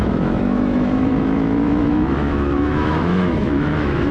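Dirt bike engine under way, heard from the rider's position, its pitch climbing steadily for about two and a half seconds, then dropping and swinging up and down with throttle changes over a low rumble.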